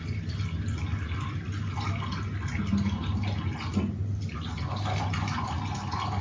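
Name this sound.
water tap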